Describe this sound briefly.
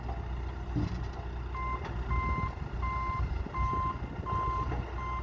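John Deere 310C backhoe with its diesel engine idling steadily.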